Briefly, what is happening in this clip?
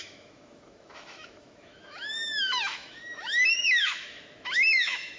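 Superb lyrebird singing: a long run of loud, varied phrases in short bursts with brief pauses between them, with sweeping rising and falling whistles, sharp squawks and a quick falling series of notes.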